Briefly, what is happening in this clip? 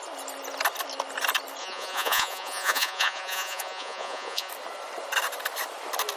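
Irregular sharp clicks, taps and light scraping as screws and a cordless drill are handled against wooden boards, with no drill motor running.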